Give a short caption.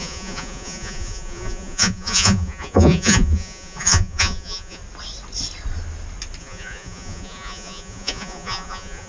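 Low whispering.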